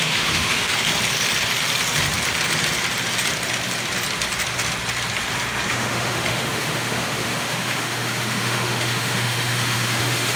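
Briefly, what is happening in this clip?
Prewar Lionel O gauge toy trains running on three-rail tinplate track: a steady metallic rattle of wheels and motors, with a constant low hum and scattered small clicks from rail joints.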